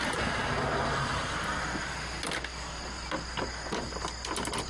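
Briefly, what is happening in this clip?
Hand ratchet with a 10 mm socket on a 6-inch extension, clicking in quick bursts of strokes as it backs out bolts of the lower air cleaner housing.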